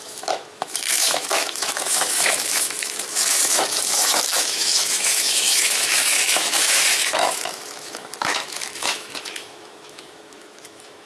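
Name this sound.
plastic wrap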